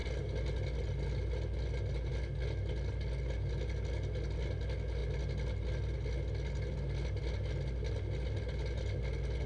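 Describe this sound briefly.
Cammed Camaro SS V8 idling steadily through an MBRP exhaust, heard close to the tailpipes.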